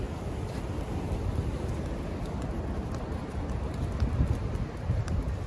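Steady rush of river water pouring over rapids, with wind gusting on the microphone in the second half.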